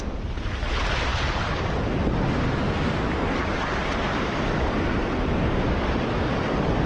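Ocean surf washing up the beach and foaming over the sand, getting fuller about half a second in, with wind rumbling on the microphone.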